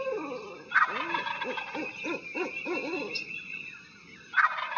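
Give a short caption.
Turkey gobbling.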